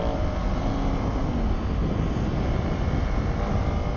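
KTM Duke 390's single-cylinder engine pulling steadily in third gear as the motorcycle accelerates.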